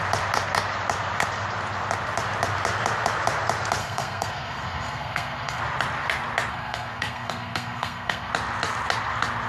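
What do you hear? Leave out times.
Hammer driving a nail into a dead tree trunk.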